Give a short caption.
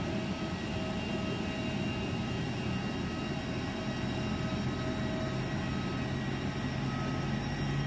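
Steady, loud turbine whine from a parked Airbus A320, several constant tones over a hiss, running without change.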